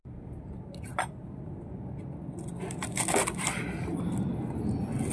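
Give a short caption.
Kitchen handling sounds: scattered sharp clicks and knocks with bursts of rustling and tearing, as when food and utensils are handled during preparation.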